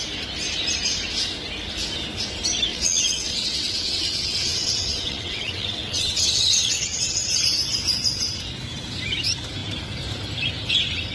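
A cage full of budgerigars chirping and chattering continuously, many short high calls overlapping, over a low steady rumble.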